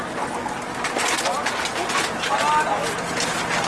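A scattered run of short, sharp clicks and knocks from people getting off a minibus, with brief snatches of voices.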